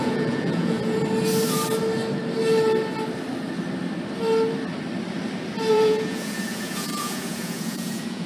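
NJ Transit commuter train's Comet passenger cars rolling slowly past at a station, with a steady rumble of wheels on rail. Short high tones recur every second or two at a few fixed pitches, and there are two brief hisses, one about one and a half seconds in and one from about six and a half seconds in.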